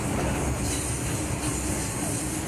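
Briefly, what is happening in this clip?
MTR Tsuen Wan Line M-Train heard from inside a passenger car while running through the tunnel. A steady rumble of wheels on rail comes with a high rushing hiss.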